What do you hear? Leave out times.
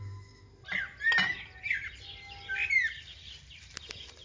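A metal spoon clinking and knocking against a steel pot and ceramic plates as stuffed peppers are dished up.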